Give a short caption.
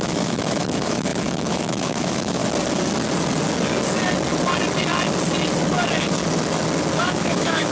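Small aircraft's engine and propeller running, a loud, steady noise with no letup.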